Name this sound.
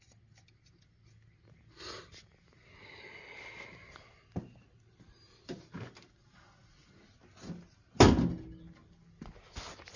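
handling noise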